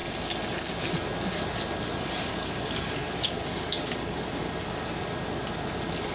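Steady hiss of room or microphone noise, with a few soft clicks from people chewing chocolate truffles.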